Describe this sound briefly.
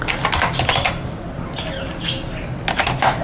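Typing on a computer keyboard.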